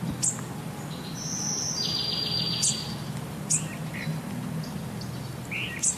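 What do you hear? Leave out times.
Looped bird-chirp background track.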